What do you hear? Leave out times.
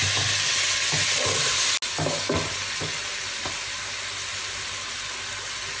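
Chopped onion and tomato paste sizzling in hot oil in a pan.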